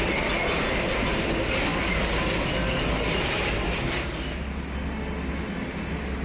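Empty container skeletal trailer rattling and clanking as a truck tractor unit pulls it away, with motorbike engines passing. About two-thirds of the way in this gives way to a quieter, steady low traffic rumble.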